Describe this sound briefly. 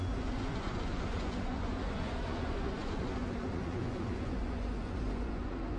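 Inside a moving MSRTC bus: the engine running and road noise as it drives.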